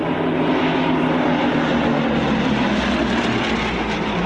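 Bristol Blenheim's twin Bristol Mercury radial engines droning steadily as the aircraft flies past overhead.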